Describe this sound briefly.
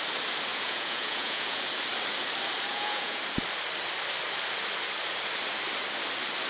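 Waterfall pouring over rock: a steady rush of falling water, with a few brief sharp knocks.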